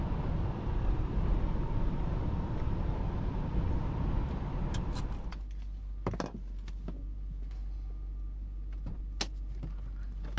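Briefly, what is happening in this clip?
1994 BMW 530i's M60B30 V8, heard from inside the cabin at highway cruising speed. After a cut the engine idles steadily, with several sharp clicks and knocks.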